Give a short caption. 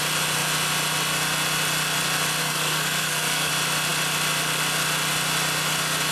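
Generac 4000EXL portable generator's 7.8 hp single-cylinder engine running steadily.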